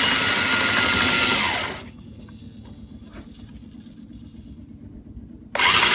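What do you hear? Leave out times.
Electric anchor windlass motor running as it hauls in anchor chain, with a steady whine.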